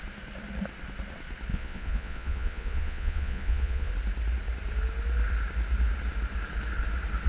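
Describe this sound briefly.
Wind buffeting the microphone while travelling along a paved road: a steady, flickering low rumble over a faint steady hiss.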